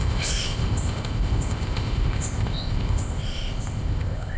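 Birds chirping over a steady background of light rain, with the same chirp heard twice. Near the end a rising whine begins as a cordless electric lawnmower's motor spins up.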